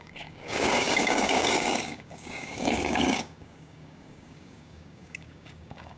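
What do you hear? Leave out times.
A person eating a last mouthful of ramen noodles.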